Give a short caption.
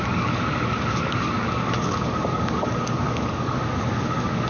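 Chickens pecking tortilla pieces off pavement: a few light taps over a steady background hiss with a faint, constant high tone.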